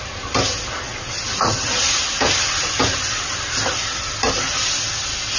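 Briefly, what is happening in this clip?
Pork pieces sizzling as they sauté in a wok.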